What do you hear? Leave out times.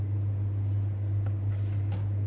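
Steady low machine hum of kitchen equipment, like a fan or motor running, with a few light clicks and taps of a plate being handled on a steel counter.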